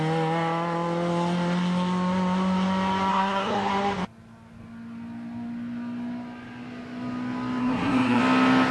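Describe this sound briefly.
Lada 2107 rally car's four-cylinder engine at high revs, its pitch climbing and dropping through gear changes.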